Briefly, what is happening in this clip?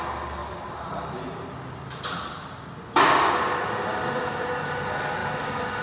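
Electric chain hoist of a small goods lift, started and stopped from its push-button control.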